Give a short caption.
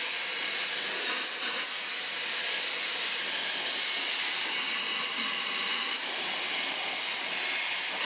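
AGARO 33423 handheld dry vacuum cleaner running steadily with a high whine as its crevice nozzle is drawn over fabric to suck up hair.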